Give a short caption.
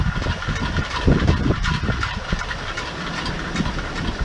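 Gusty wind buffeting the microphone, a steady low rumble and hiss, as a metal pecking-chickens whirligig spins fast in it, with scattered light clicks.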